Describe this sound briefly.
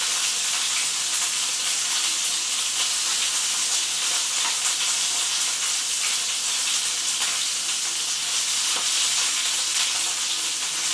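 Chicken thighs sizzling in a skillet, frying in their own rendered fat with no added oil: a steady hiss with fine crackling.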